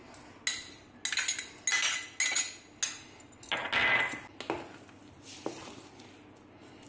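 Steel spoon clinking and scraping against a steel pot and a glass bowl as chopped coriander is scraped in and stirred into a thick ground dal mixture: a string of clinks about every half second, with one longer, louder scrape near the middle.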